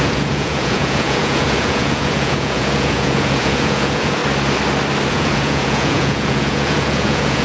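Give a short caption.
Motorboat under way: a steady engine drone under the rush of water and wind buffeting the microphone.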